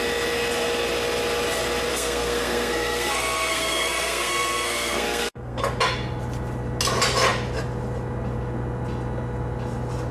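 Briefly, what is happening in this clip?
Hydraulic press brake running steadily while its round-nosed punch slowly bends an aluminum sheet, with a few held tones changing in pitch as the ram works.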